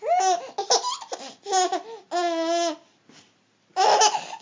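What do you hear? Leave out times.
A baby laughing in about six fits of rapid, high-pitched giggles, separated by short pauses.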